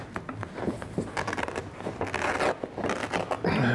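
Upholstery fabric being pulled and peeled back by hand off a chair seat, a rough ripping and scraping with many small crackles as it tears free of staples that are really hard to take out.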